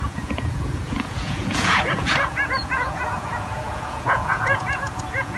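Puppies yipping and whining while they play: quick runs of short, high, squeaky yelps that come in several bursts, with a brief rustle about one and a half seconds in.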